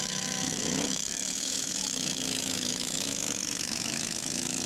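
Racing lawn tractor engines running hard at high revs as the mowers race down the track: a steady, rattling engine buzz.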